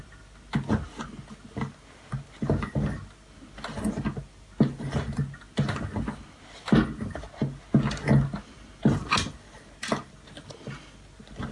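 Flathead screwdriver prying a ball bearing out of the metal hub shaft of an Emmaljunga pram wheel, worked a little at a time around the circle: irregular metal clicks and scrapes with short pauses between.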